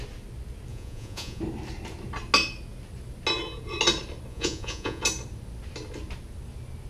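Hand tools clinking against metal as a 3/4-inch wrench and socket tighten the mounting bolts of a jackplate adapter bracket. The clinks come unevenly, about a dozen of them, the loudest a little over two and a half seconds in.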